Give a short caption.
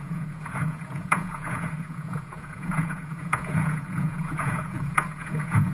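Water rushing and splashing along the hull of a GP14 sailing dinghy under way, with now and then a sharp slap against the hull.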